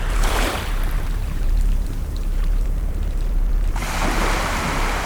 wavelets on a landing ramp ... lavalier mics clipped to baseball cap ... background noise ... traffic ... boats ... rain ... bird call from oystercatcher ... lesser black-backed gull ... herring gull ... golden plover ... redshank ...